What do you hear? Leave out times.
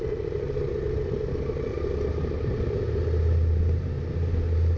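KTM 890 Adventure R's parallel-twin engine running steadily while the motorcycle is ridden.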